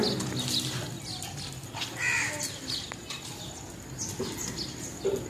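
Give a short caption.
Birds chirping and calling.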